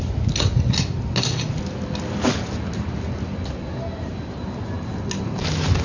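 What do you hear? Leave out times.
Debris and soil being cleared by hand from a garden bed, with a woven bamboo mat shifted aside.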